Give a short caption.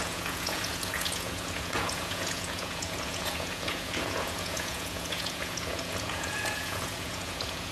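Breaded chicken tikka resha kababs frying in hot oil in a wok: a steady sizzle with scattered sharp pops and clicks.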